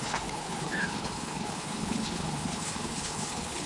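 Sphynx cat purring softly. A sharp click sounds about a third of a second in, and a tiny high squeak falling in pitch about a second in.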